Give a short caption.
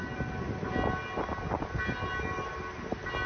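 Distant church bells ringing, several overlapping bell tones hanging in the air with new strikes now and then, over a steady low rumbling noise.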